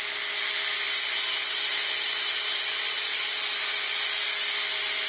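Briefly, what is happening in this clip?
Belt grinder running steadily while a steel push-dagger blade, held in a bevel jig, is ground against the moving abrasive belt. It is an even, unbroken hiss with a steady hum beneath.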